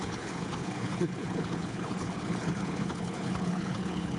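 Off-road 4x4's engine and drivetrain droning steadily as heard from inside the cabin, the vehicle crawling along a rutted dirt track in low-range gearing.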